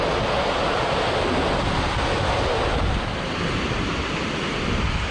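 Steady rushing roar of a 90-metre waterfall close by, with wind rumbling on the microphone.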